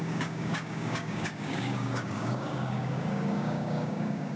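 Monster truck ride vehicle's engine running loud, heard from inside its cab, its pitch dipping about halfway through and then rising again as it changes speed. Sharp ticks or rattles, about three a second, sound over the first two seconds.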